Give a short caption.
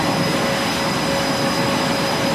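Jet engines of carrier fighter jets (F/A-18s) running at high power on the flight deck, a steady loud roar.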